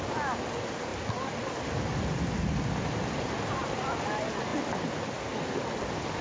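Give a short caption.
Heavy rain falling steadily, an even hiss of rain on the ground and surroundings.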